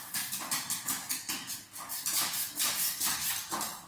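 A cocker spaniel's claws clicking and scrabbling on a hard marble floor as it jumps up and drops back down, a quick, irregular run of taps, several a second.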